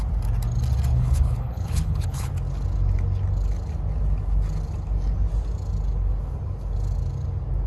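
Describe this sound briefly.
Mother cat purring steadily, a low continuous rumble, while her newborn kittens nurse.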